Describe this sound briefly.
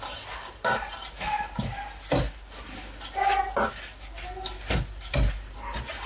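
Wooden spoon stirring chopped spinach in a stainless steel bowl: soft rustling and scraping.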